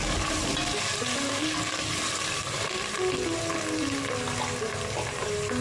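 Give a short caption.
Sliced onions and ginger-garlic paste sizzling in hot olive oil in a stainless steel pot while being stirred with a slotted spoon, which scrapes and taps against the pot now and then. The onions are being sautéed toward light brown.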